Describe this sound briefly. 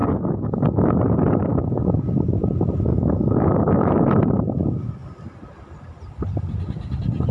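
Wind rushing over the microphone with road noise from a moving motorcycle.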